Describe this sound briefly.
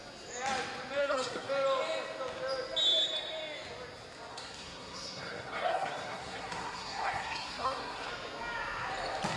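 Indoor volleyball play: players calling out to each other over the thud of ball contacts, echoing in a large gymnasium.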